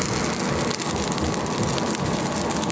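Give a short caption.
Electric angle grinder with an abrasive disc grinding a steel knife blade, a loud steady hiss.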